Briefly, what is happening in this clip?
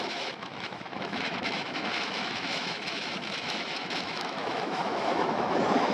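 Airflow buffeting the camera microphone of a paraglider in flight.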